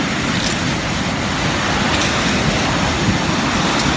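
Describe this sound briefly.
Rough Pacific surf breaking and washing over a rocky shore, a steady rushing noise, with wind buffeting the microphone.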